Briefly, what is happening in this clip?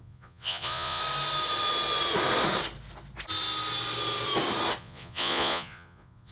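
Cordless drill with a step bit boring holes in a sheet-steel tool tray.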